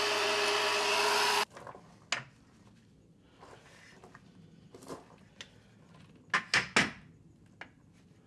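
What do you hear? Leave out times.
Cordless drill run in a string of short bursts into the boat's timber.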